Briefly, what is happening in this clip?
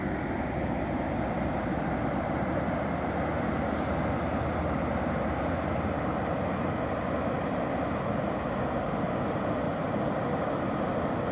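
Creek running high and full: a steady rush of water.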